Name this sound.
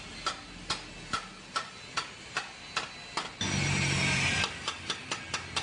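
ratchet wrench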